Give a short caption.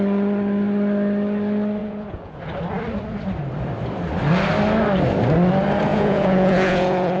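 Rally cars at full stage pace, one after another. Their turbocharged four-cylinder engines rev up and down through gear changes, with a few stretches held at steady high revs.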